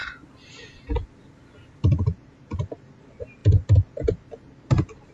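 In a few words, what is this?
keyboard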